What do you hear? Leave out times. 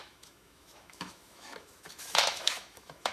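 Wooden Jenga blocks clicking and knocking at irregular intervals as ferrets push and topple them.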